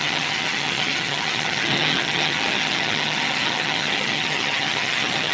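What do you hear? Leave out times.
Sawmill band saw running and cutting lengthwise through a merbau hardwood log, a steady loud hiss of the blade in the wood over a constant tone from the machine. A few brief knocks sound over it.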